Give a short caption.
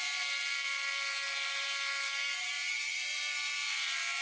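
Handheld rotary tool with abrasive attachments running against a brass cartridge-case lighter.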